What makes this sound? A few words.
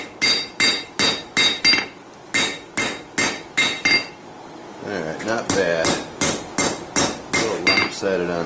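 hammer and anvil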